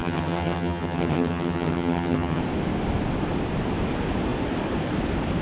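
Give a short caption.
Ocean surf breaking and washing over the shallows in a steady rush, with wind rumbling on the microphone.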